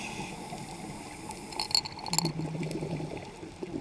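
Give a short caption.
Underwater bubbling and gurgling from a scuba diver's exhaled breath, heard through the camera housing.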